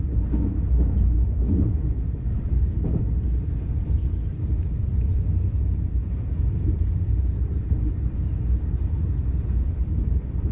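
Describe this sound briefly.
Steady low rumble of a TGV Duplex high-speed train running on the track, as heard inside the passenger car.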